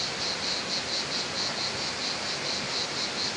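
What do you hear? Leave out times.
Water spilling steadily over a low stone weir into a stream, under a loud, even, fast-pulsing insect chirring.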